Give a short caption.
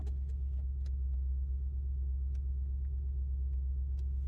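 BMW M62 4.6-litre V8 idling steadily in its cold-start fast idle, running with the intake piping removed and no air filter, so it draws from open air. A few faint clicks sound over the steady low engine note.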